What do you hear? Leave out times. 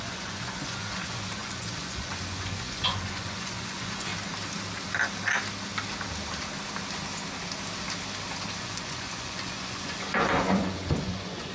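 Countertop electric oven running with a steady hiss and low hum while oil is brushed onto chicken wings on the hot tray, with a few light clicks along the way.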